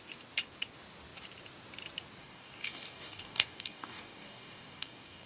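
Small, sharp clicks of a Transformers Generations Voyager Class Springer figure's plastic parts being handled and moved in helicopter mode. The clicks come scattered, with a cluster about two and a half to three and a half seconds in.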